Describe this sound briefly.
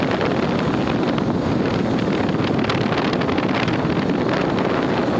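Steady rush of riding wind on the microphone of a Bajaj Dominar 400 motorcycle cruising at road speed.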